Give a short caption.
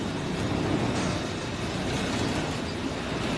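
Cotton carding machine running, making a steady mechanical rattle with a regular pulse as it lays a web of carded cotton onto its winding drum for a quilt batt.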